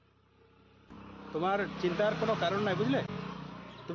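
A person's voice, loud and unclear, over a steady background rush that comes in about a second in.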